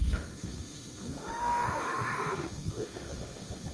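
A horse whinnying faintly and at a distance, one wavering call of about a second and a half starting just over a second in; a soft knock comes near the start.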